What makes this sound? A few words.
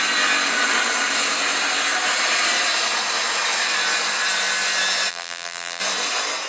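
circular saw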